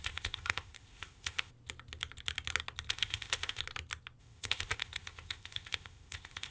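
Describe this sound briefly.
Space65 custom mechanical keyboard with lubed Tealios V2 linear switches, GMK ABS keycaps and a carbon fibre plate, typed fast on a desk mat.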